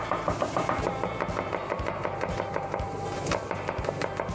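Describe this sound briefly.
Chef's knife mincing garlic on a plastic cutting board.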